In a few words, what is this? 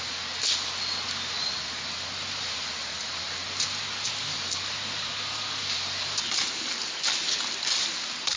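hoe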